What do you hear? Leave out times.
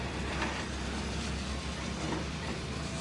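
Heavy Hitachi Zaxis demolition excavators' diesel engines running with a steady low rumble, with a few sharp knocks from the grabs working metal and concrete debris.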